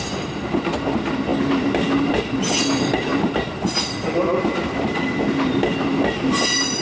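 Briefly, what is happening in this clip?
A JR 211 series electric multiple unit rolls slowly past as it pulls into the station.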